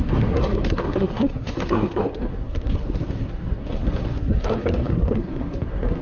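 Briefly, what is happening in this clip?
Enduro motorcycle ridden along an off-road trail: the engine runs under heavy wind buffeting on the microphone, with frequent knocks and clatter from the rough ground.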